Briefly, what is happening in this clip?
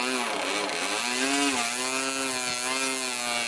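Two-stroke MVVS 26cc petrol engine and propeller of a radio-controlled Yak 54 aerobatic model plane in flight, its pitch rising and falling as the plane manoeuvres.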